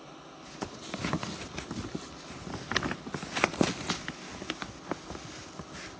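Irregular soft rustling with light clicks of fabric being moved close by, starting about half a second in and thinning out after the middle.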